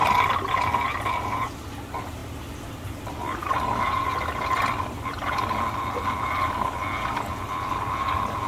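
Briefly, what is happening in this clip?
Aquarium water trickling and gurgling in an on-and-off stream, with scattered small knocks and splashes.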